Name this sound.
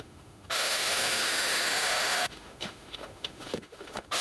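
jigsaw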